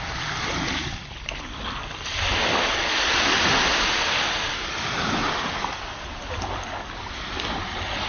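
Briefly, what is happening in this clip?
Small waves breaking and washing up a sandy beach.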